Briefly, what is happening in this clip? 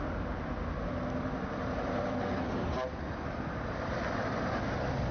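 Heavy trucks driving past in a slow convoy, their diesel engines rumbling and swelling as each passes.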